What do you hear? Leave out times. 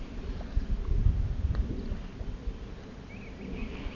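A baitcasting reel being cranked slowly close to the microphone.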